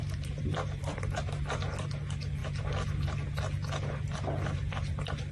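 A cat chewing food from a bowl: faint, quick, irregular clicks of its eating.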